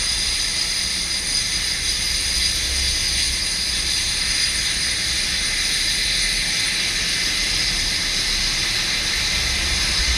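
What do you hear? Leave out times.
Canadair CT-114 Tutor jets taxiing, their single turbojet engines making a steady, high-pitched whine of several overlapping tones, with a low uneven rumble underneath.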